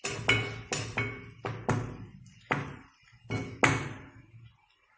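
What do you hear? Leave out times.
Perforated steel ladle scraping and clinking against a non-stick kadai as raisins are stirred in hot ghee: about ten quick strokes, the first the longest and loudest.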